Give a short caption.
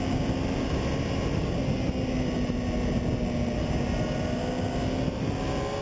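Sport motorcycle engine running hard at speed, with heavy wind rush from a camera mounted low by the front wheel.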